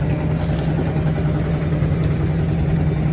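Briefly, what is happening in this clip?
An engine idling steadily, a low even drone, with a few faint ticks.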